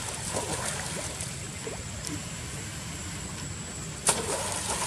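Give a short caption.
Water splashing and sloshing in short bursts as macaques swim and paddle against a stone pond edge, over a steady low rumble and a thin, steady high tone.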